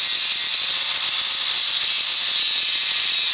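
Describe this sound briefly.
12-volt electric chainsaw sharpener grinder running with a high, steady whine as its stone grinds the saw chain's cutters.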